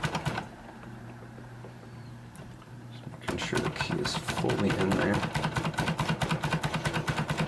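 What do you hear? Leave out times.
Impressioning key blank being rocked and twisted back and forth in a Master Lock No. 5 padlock to make the pins mark it.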